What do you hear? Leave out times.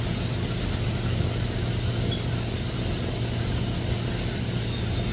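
A steady low rumble that holds at one level throughout, with a few faint, short high chirps.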